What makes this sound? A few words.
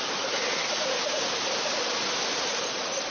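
ambient noise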